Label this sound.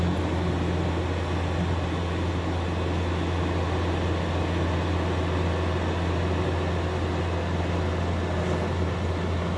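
combine harvester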